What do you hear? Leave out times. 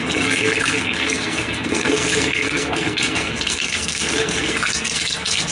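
Water running from a tap into a washbasin, splashing and spattering as radishes are rinsed and rubbed clean under the stream by hand.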